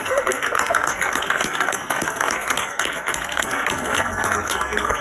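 Several people clapping their hands together: a dense, uneven patter of hand claps, with some louder single claps standing out over it.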